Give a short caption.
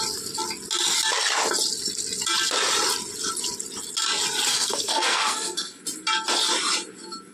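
Chicken pieces frying in masala in an aluminium pot, sizzling steadily.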